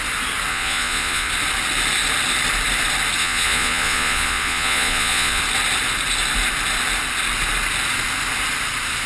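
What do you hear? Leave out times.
Steady rush of wind and road noise on an action camera mounted on a moving vehicle, with tyre hiss from the wet tarmac.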